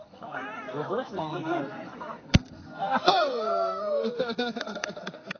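People's voices outdoors, with one sharp pop about two seconds in. The pop is the ejection charge of the Cesaroni F36 reload motor firing at the end of its 8-second delay, after the rocket has come down.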